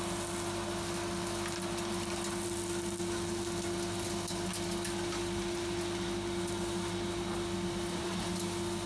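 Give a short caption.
Sawdust extractor running with a steady hum as its flexible suction hose is worked over a saw bench, with scattered light ticks of sawdust and chips being drawn into the hose.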